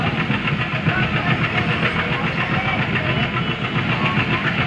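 WDM3A Alco diesel locomotive's 16-cylinder engine chugging hard under load, heard from the train behind it, with a rapid, even pulse. It is mixed with the steady rumble of the coaches running on the rails.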